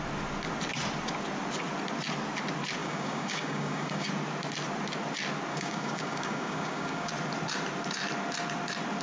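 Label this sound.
ratchet wrench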